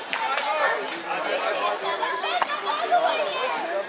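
Several people talking and calling out at once, with a few sharp slaps of a volleyball being hit, the loudest about two and a half seconds in.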